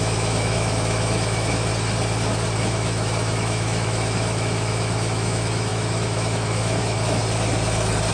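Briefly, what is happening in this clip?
Fish-feed pellet machine running under load, pressing strands of feed out through its die, with a steady low drone.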